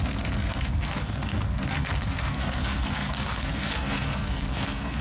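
Plastic courier mailer and bubble wrap crinkling and rustling in irregular bursts as hands pull them open. A steady low hum runs underneath.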